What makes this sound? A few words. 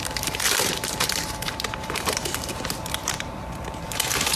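card pack wrapper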